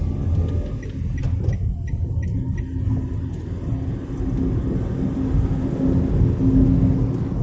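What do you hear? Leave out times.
Engine and road noise of a moving car heard inside its cabin.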